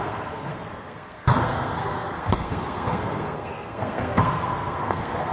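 Wallyball being struck by players' hands and bouncing off the walls of an enclosed racquetball court: a string of sharp slaps and thuds with echo, the loudest about one and a half seconds in.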